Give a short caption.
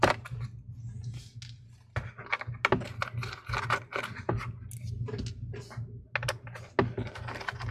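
Pentalobe P5 screwdriver working out the small bottom-case screws of a MacBook Air A2179: scattered light metallic clicks and short scrapes as the driver seats and turns and the screws are lifted out, under a steady low hum.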